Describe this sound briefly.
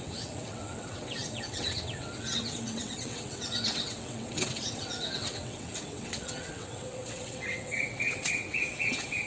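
Outdoor ambience of birds and insects.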